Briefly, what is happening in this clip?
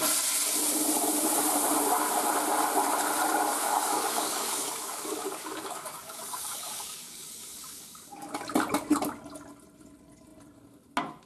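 1971 Crane Placidus toilet with an exposed chrome flush valve, flushing hard.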